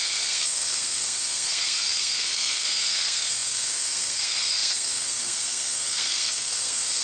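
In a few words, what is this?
angle grinder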